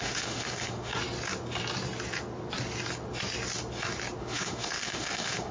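Coloured sand stirred with a plastic spoon in a stainless steel bowl: gritty scraping and rustling of grains against the metal in uneven strokes, with a few sharp clicks.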